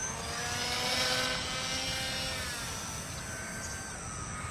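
Electric motor and rear-mounted pusher propeller of a small home-built delta-shaped RC plane whining as it flies past. The pitch rises slightly, then slides down as it moves away, leaving a fainter single tone that drops near the end.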